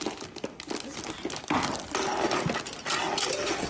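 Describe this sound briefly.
Plastic toys being handled and set down on a tile floor: a scatter of clicks and taps, with a few sharper knocks.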